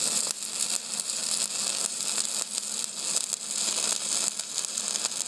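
Steady crackling hiss with irregular pops and a low hum underneath.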